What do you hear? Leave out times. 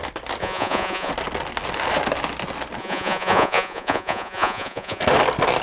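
Clear plastic packaging tray crackling, crinkling and clicking as it is pried apart to free stuck contents.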